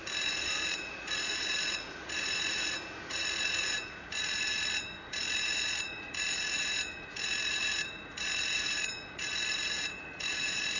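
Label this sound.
crossing bell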